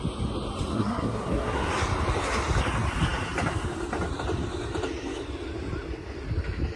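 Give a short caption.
A distant electric passenger train running across a bridge.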